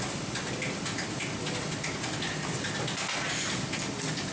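Scattered, irregular light clicks of buttons being pressed as a list of numbers is keyed into a TI-84 calculator, one sharper click a little past three seconds in, over steady low room noise.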